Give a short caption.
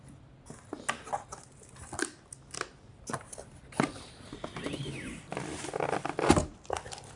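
A cardboard monitor box being opened by hand: flaps scraping and tearing in irregular bursts, with plastic packaging wrap crinkling as it is handled.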